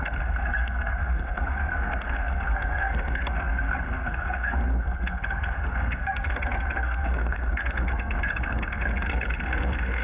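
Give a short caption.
Mountain bike riding steadily along a hard-packed dirt trail, heard through the rider's action camera: continuous low wind rumble on the microphone and tyre noise, with many small rattles and clicks from the bike over the bumps.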